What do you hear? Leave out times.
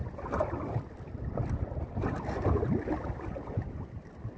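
Water lapping and slapping unevenly against the hull of a small outrigger boat, with wind buffeting the microphone.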